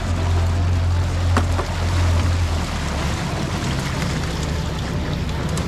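Outboard motor of a small boat running under way, with water rushing in its wake. About halfway through, the deep steady drone drops away and a lighter engine note remains.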